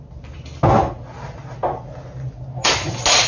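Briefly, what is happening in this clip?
Aluminium Manfrotto 190 tripod legs being worked by hand: leg lever locks snapping and metal leg sections clacking, a string of about eight sharp clicks and clacks.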